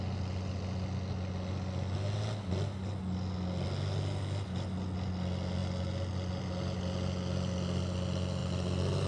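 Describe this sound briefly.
John Deere farm tractor engine running hard under heavy load while pulling a weight-transfer sled, a steady drone that grows louder as the tractor comes closer.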